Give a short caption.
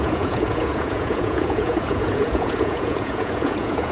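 A shallow mountain stream running and babbling over pebbles and rocks, a steady rush and gurgle of water.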